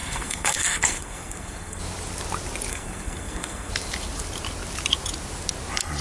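Footsteps crunching through dry leaf litter and twigs about half a second in, then scattered faint crackles over a low rumble. A single sharp crack near the end is the loudest sound.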